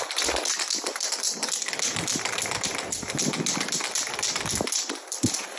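Aerosol spray paint can being shaken hard, its mixing ball rattling in fast, sharp clicks that stop near the end.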